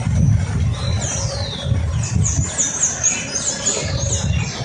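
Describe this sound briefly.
A bird calling.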